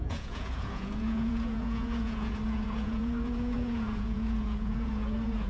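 Countertop blender switching on about a third of a second in and running at high speed while blending a fruit smoothie. The motor settles into a steady whine within a second, and its pitch wavers slightly as the load shifts, over the noisy churn of the contents.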